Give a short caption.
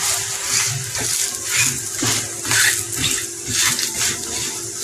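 Paratha frying in a little oil in a non-stick pan, a steady sizzle, while a metal spatula scrapes and taps against the pan as it presses and turns the bread. A few louder scrapes come now and then.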